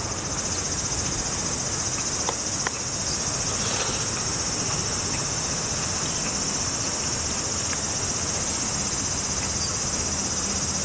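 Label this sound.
insects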